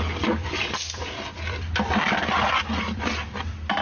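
Dry pulao rice poured into a large metal cooking pot of meat and stirred with a long metal ladle: grains spilling in and the ladle scraping and clinking against the pot as the rice fries.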